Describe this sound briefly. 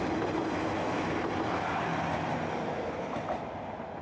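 Diesel railcars passing through a station.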